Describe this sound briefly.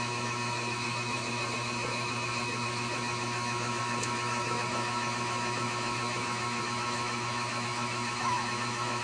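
Steady electrical mains hum: a low drone with many constant tones over a faint hiss.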